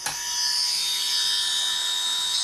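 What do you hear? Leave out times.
Several sharp metallic knocks and clicks as a reel crank is clamped in a steel bench vise.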